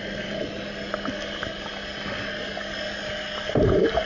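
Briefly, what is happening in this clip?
Underwater sound heard through a waterproof camera housing while snorkeling: muffled gurgling and sloshing of water.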